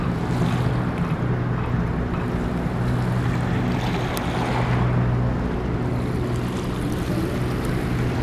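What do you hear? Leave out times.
Steady low drone of a passing river boat's engine over the wash of water and some wind.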